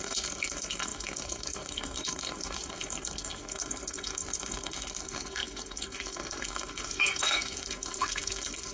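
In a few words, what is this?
pouring water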